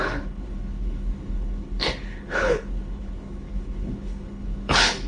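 A woman's short, sharp breaths and sniffs, about five of them spaced a second or two apart, the breathing of someone still worked up by an emotional outburst.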